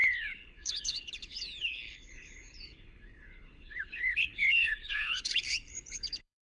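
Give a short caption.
Songbirds singing.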